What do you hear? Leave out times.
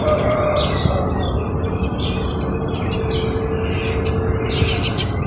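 Several small birds chirping, one short call after another, over a low, steady background rumble.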